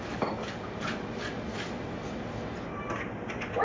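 A steady hiss with a few light clicks and taps of kitchen utensils being handled at the stove. A voice starts speaking right at the end.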